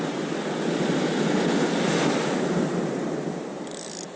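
Sea waves breaking and washing up the beach, with wind on the microphone; the wash eases near the end.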